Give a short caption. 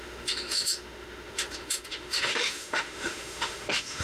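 Scattered handling clicks and knocks.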